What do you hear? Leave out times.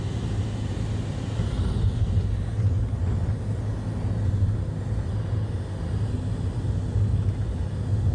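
Steady low rumble of a road vehicle's engine and tyres while driving along at speed, heard from inside the vehicle.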